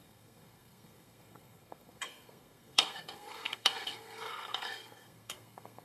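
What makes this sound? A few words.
spoon stirring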